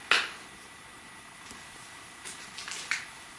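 A single sharp click or snap about three-quarters of half a second in, with a few faint ticks near the end, over a faint steady high-pitched tone.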